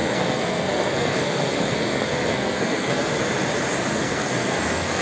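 River running high and muddy after rain, rushing over rocks and through white-water rapids: a steady, unbroken rush of water.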